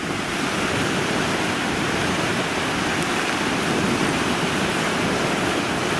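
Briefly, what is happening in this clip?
Rough Sea of Azov surf breaking on a rocky shell beach: a steady, even rush of waves.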